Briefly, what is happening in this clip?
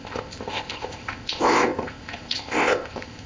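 Close-miked wet chewing and slurping of saucy noodles, eaten from a fork.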